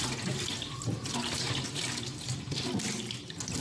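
Kitchen tap running into a sink as dishes are washed by hand, with splashing and small knocks, and one sharper knock about two and a half seconds in.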